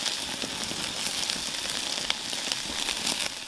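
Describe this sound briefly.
Thick steaks sizzling and crackling directly on hot charcoal embers.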